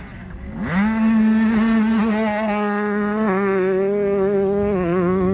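Motocross bike engine held at high, steady revs. It drops away just after the start, revs back up about half a second in and holds, easing slightly lower twice near the end.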